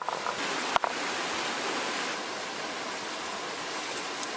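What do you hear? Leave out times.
Steady rush of a fast mountain stream running over rocks.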